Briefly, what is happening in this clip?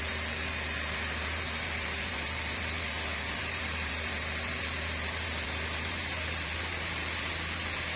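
Large Hatta Iron Works log band saw running steadily, its blade cutting lengthwise through a big trembesi (rain tree) log, with a deep machine hum beneath the hiss of the cut.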